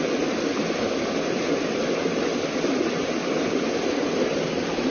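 Steady rushing of river water tumbling over a small cascade.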